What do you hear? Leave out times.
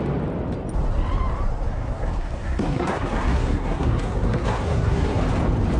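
Loud, dense crackling and rumbling noise that goes on without a break, full of rapid crackles over a heavy low rumble.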